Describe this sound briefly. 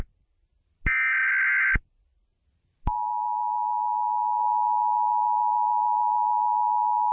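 A short burst of TV static.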